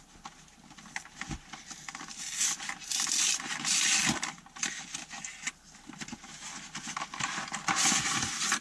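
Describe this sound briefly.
Cardboard and plastic packaging of a Pokémon card starter box being worked open by hand: rustling, scraping and tearing.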